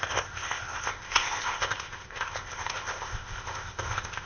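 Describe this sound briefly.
Thin Bible pages rustling and flicking as they are leafed through one after another, faint and continuous with small sharp flicks, the thin pages tending to stick together.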